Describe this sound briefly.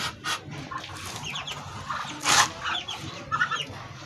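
Chickens clucking.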